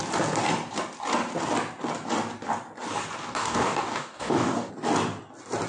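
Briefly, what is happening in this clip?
Corrugated cardboard box being torn open by hand: uneven ripping and scraping of the cardboard and its packing tape.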